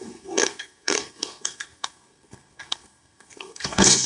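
Handling noise from plastic dolls being moved and set down: a scattering of light clicks and rustles, with one louder thump near the end.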